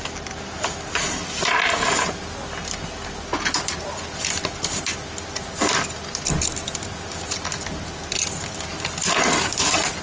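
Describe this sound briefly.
Small pry tools clicking and scraping against the opened tablet's frame and flex cable, with two longer scraping rasps as the cable is worked loose from its double-sided adhesive, amid scattered light clicks.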